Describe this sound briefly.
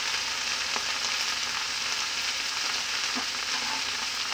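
Radish leaves sizzling in hot oil in a frying pan while being stirred with a spatula. The sizzle is loudest right after the leaves go in and slowly dies down as they cook.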